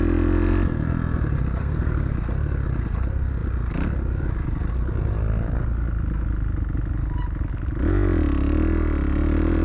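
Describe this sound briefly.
Kawasaki KX250F motocross bike's four-stroke single-cylinder engine, heard from on the bike while it is ridden over a dirt track, revving up and dropping back several times as the throttle is worked through the run.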